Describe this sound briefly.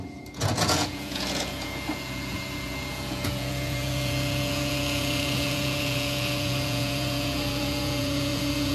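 3D printer printing a part, its stepper motors whining in several steady tones that shift in steps as the print head changes moves.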